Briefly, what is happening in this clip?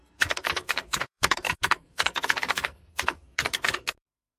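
Rapid dry clicking in irregular bursts, like typing.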